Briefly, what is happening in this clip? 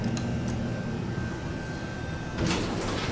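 Schindler MT glass elevator car running with a steady low hum and a few light clicks.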